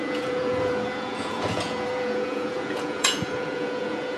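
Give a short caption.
A steady electrical hum with a few fixed tones, from an inverter arc welder left switched on, broken by a few sharp light knocks of steel as the door frame is set in place.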